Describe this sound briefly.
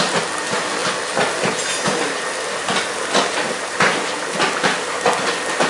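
Sliced peppers, onions and tomato paste sizzling in a hot wok while being stir-fried, with the spatula knocking and scraping against the pan at irregular moments.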